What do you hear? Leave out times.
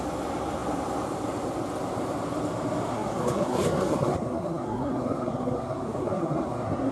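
Express passenger trains passing a station platform at speed: a steady rumble of wheels on rail that grows louder.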